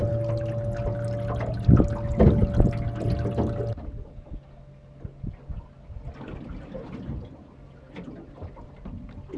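Water sloshing and splashing in a boat's live well as a hand moves trout around, over a steady hum. About three and a half seconds in it cuts off sharply, leaving only quieter faint knocks and water sounds.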